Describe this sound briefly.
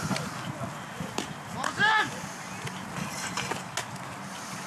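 A baseball smacking into a leather glove during a game of catch.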